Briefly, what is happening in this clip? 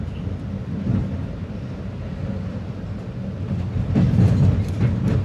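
Commuter train cab car rolling along the rails, heard from inside the cab as a steady low rumble.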